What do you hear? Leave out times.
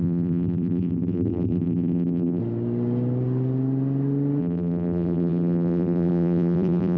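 Sports car engine accelerating hard.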